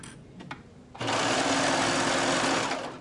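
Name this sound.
serger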